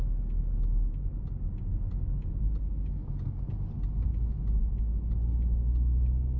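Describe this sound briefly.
Cabin sound of a BMW X3 F25's 2.0-litre four-cylinder turbodiesel and road rumble while driving.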